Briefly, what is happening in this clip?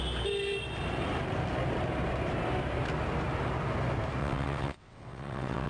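Road traffic noise with several short car horn toots over a steady low rumble, with voices in the background; the sound breaks off abruptly a few times.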